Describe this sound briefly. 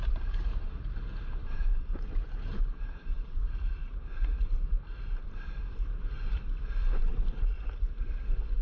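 Wind buffeting a board-mounted action camera's microphone while sea water laps and sloshes against a stand-up paddleboard.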